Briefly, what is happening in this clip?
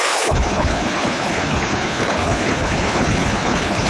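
Footsteps crunching on a gravel road, with a steady noise behind them.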